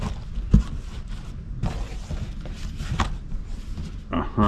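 Large cardboard shipping box being opened: packing tape cut and pulled loose, and the flaps folded back. Scattered rustles, scrapes and knocks of cardboard, the busiest just before the end.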